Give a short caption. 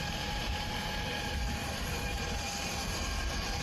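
Electric drivetrain of an RC crawler truck whining steadily as it drives in first gear: a brushed 38-turn 560 motor turning a two-speed transmission through a 17-tooth pinion, with a low rumble underneath.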